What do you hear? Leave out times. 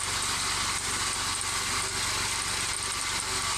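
IMT 539 tractor's three-cylinder diesel engine running steadily under load while its Kuhn mower cuts tall grass, with a hiss of cutting and thrown clippings over the engine drone.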